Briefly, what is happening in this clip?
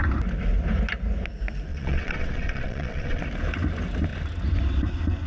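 Wind buffeting the microphone of a deck-mounted action camera on a J80 racing sailboat under way, a heavy low rumble with water rushing along the hull. A few short clicks and knocks from the deck cut through.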